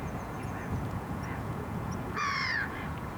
Soundscapes > Urban
A recording at a park in Lichfield city centre using Roland CS-10EMs and a zoom H6 Studio.
ambience, field-recording, lichfield, park